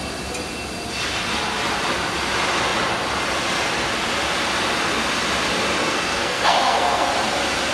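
Steady machinery noise, a broad hiss that grows louder about a second in and holds, with one short sharp knock about two-thirds of the way through.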